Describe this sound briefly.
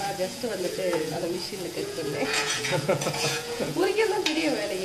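Chopped shallots frying and sizzling in hot oil in a cast-iron skillet, stirred with a spoon scraping the pan.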